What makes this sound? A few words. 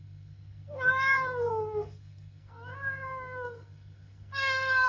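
cat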